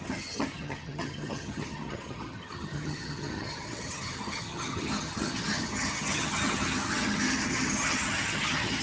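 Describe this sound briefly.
Long freight train of tank cars and covered hopper cars rolling past close by: a steady, loud noise of steel wheels on the rails.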